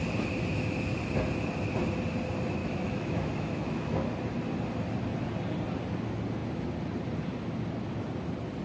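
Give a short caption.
A Hokushin Kyuko electric train running along the station platform.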